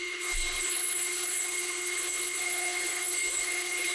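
Table saw running and ripping a thick wooden blank: a steady motor whine, with the blade's cutting hiss from about half a second in.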